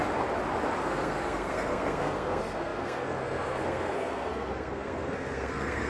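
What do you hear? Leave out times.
Street traffic on a wet, slushy road.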